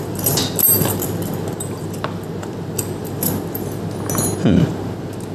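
Light clicks and clinks of a screwdriver and small screws against the plastic and metal parts of a foam-dart blaster being unscrewed by hand, in scattered taps, with a short sound falling in pitch near the end.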